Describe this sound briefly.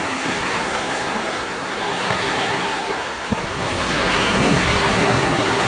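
Ocean surf: waves washing in and drawing back.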